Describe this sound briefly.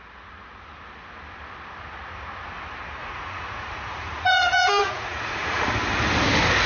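Intermodal freight train approaching and running through the station at speed.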